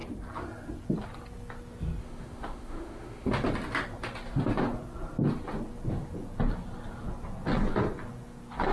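Irregular wooden knocks and crunching steps on a debris-strewn wooden floor, sparse at first and coming thicker and louder from about three seconds in.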